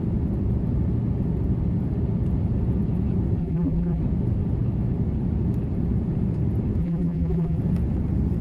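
Cabin noise of a jet airliner in flight, heard from a window seat: a steady, even low rumble.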